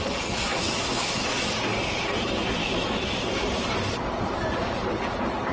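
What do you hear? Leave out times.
Hunslet Austerity 0-6-0ST saddle-tank steam locomotive passing slowly at close range, with a steady steam hiss and the irregular clicks and knocks of wheels running over the rails.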